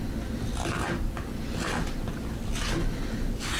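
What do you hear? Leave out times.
A tool drawn along the edge of a cardboard photo mailer to slit it open.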